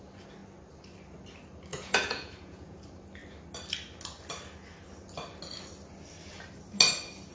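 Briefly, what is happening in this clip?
Metal spoons and forks clinking and scraping against plates as people eat, in scattered separate clinks.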